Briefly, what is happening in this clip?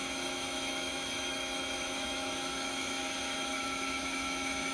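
Giddings and Lewis PMC-50 CNC horizontal boring mill running, a steady whine of several even tones that does not rise or fall.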